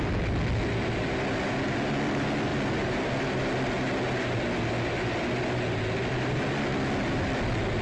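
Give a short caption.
Steady electric motor hum from a remote-controlled model, picked up by its onboard Mould King 33041 camera, with gusty wind rushing over the small microphone. The hum holds a low pitch with overtones that waver slightly.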